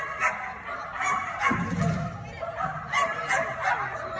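Dog barking repeatedly in short, sharp barks during an agility run, the barks thinning out near the end.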